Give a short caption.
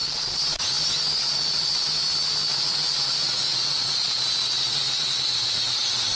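Small quadcopter drone's motors and propellers heard through its onboard camera: a steady high whine over hiss, the pitch dipping briefly a couple of times.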